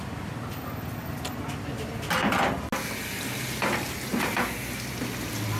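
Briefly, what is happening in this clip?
Restaurant kitchen noise.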